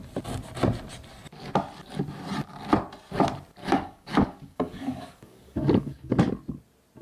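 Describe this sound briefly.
Steel cleaver chopping the rind off a whole pineapple on a wooden cutting board.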